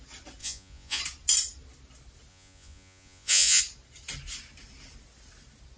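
Thin metal wire being threaded through the holes of a perforated sheet-metal lamp shade to stitch its seam: a few faint clicks and scrapes of wire on metal, with one louder scrape a little past halfway.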